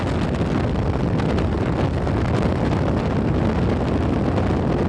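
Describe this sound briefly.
Wind rushing over the microphone of a moving motorcycle, with the engine running steadily underneath, inside a road tunnel.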